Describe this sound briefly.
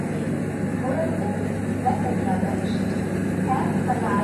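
Diesel engine of a DEMU train's power car running with a steady low drone, slowly getting louder as the train moves past, with people's voices over it.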